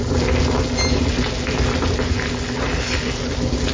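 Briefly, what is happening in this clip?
Ramyeon boiling in a stainless-steel saucepan over a gas flame, bubbling steadily while metal tongs lift and drop the noodles, with a steady hum beneath.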